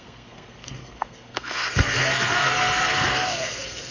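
A small motor spins up about two seconds in, runs steadily with a whir, and winds down near the end. A couple of faint ticks come before it.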